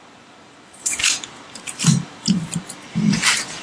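A few short rustles and crinkles of a plastic-bagged comic and paper art print being handled and set down on a table, starting after about a second of near silence.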